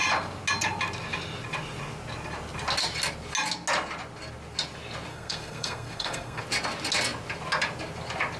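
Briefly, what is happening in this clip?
Irregular small metallic clicks, taps and rattles as a brass thermostatic expansion valve is hand-threaded onto the coil's tube fitting and its thin copper capillary tubes are shifted about.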